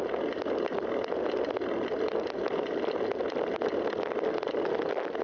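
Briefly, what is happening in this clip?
Steady muffled rush of riding noise from a bicycle-mounted camera rolling along a paved road: wind over the camera and tyre hum on the asphalt, with no clear change in pitch or level.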